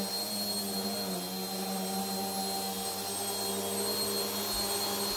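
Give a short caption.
Upright vacuum cleaner running on a carpeted rug: a steady motor hum whose pitch shifts slightly as it is pushed back and forth.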